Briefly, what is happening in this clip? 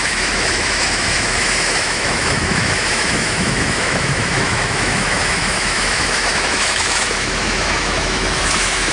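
Steady rush of water along the bow of a boat under way, with wind on the microphone and a thin, steady hum underneath.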